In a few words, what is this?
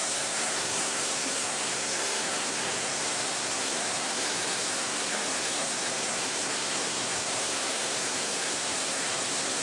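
river rapids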